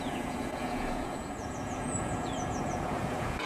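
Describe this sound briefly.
Stainless steel camp cookware being handled on a table.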